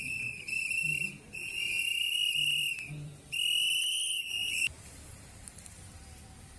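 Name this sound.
whistle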